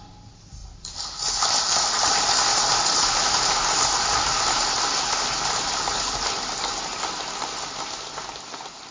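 A wind band's final chord dies away, and about a second later an audience breaks into applause. The clapping holds steady, then slowly fades toward the end.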